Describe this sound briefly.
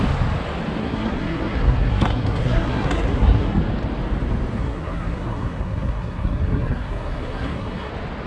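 Wind buffeting the microphone of a camera carried on a moving bicycle, a heavy low rumble that swells and eases, mixed with road and traffic noise.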